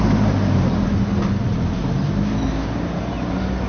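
A steady, low mechanical drone with faint wavering low tones.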